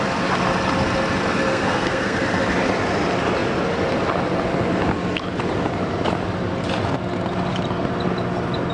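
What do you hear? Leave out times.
1996 Ford F-150 pickup's engine idling steadily and quietly, its exhaust manifold leaks repaired.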